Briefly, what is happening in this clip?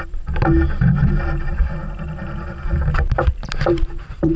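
Water sloshing and muffled knocks as a camera is dipped underwater beside a metal diamond-plate float or boat, with a low steady hum coming and going.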